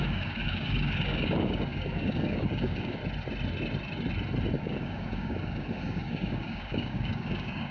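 Tugboat's diesel engine running steadily under load as the tug pushes against the bulk carrier's hull to turn it, heard as a continuous low rumble with a faint steady drone above it.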